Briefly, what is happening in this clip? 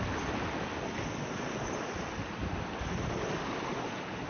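Wind buffeting the microphone over small waves washing onto a sandy shore.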